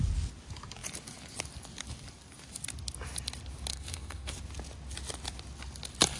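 Foil-laminate drink powder pouch crinkling in the hands and being torn open along its top, a string of sharp crackles and rips with one loud crackle near the end.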